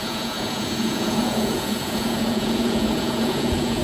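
Argon-shielded welding arc burning steadily while a crack in the suspension is welded shut: an even hiss with a steady low hum underneath.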